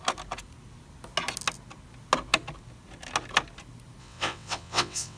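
Small screwdriver clicking and scraping against the bottom-case screws and plastic case of a Dell Inspiron 3558 laptop as the screws are backed out: a string of light, irregular clicks and taps.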